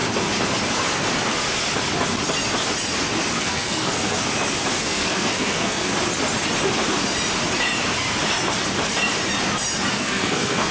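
Loaded coal hopper cars of a freight train rolling past on steel wheels: a steady rolling rumble with occasional clicks and a few brief, faint wheel squeals.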